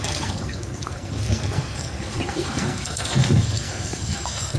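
Sea water sloshing and lapping against the hull of a small boat.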